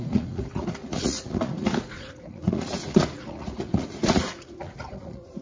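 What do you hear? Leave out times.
English bulldog making low throaty grunts and growls while biting and ripping apart a cardboard box, with cardboard tearing and crunching throughout.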